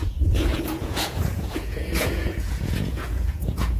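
A few faint, scattered clicks and light knocks over low background noise, about a second apart early on.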